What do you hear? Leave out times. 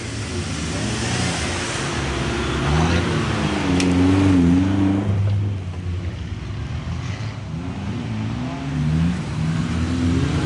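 Off-road 4x4 SUV engines revving up and down again and again.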